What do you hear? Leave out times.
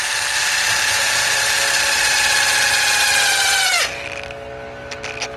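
DeWalt DCF887 brushless impact driver on its lowest speed setting driving a long screw into a log.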